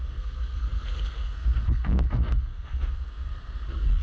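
Wind buffeting the microphone as a heavy low rumble, over the steady rush of stream water, with a few brief sharper sounds about two seconds in.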